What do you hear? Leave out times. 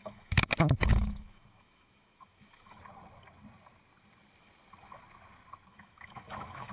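Kayak moving down a river, heard from the bow: water lapping and splashing against the hull with paddle strokes.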